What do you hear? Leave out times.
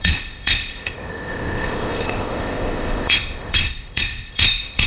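Hand hammer striking red-hot flat bar iron on an anvil in bursts of several quick blows, each with a bright metallic ring. The hot iron is being forged into shape. A low steady hum fills the pauses between the bursts.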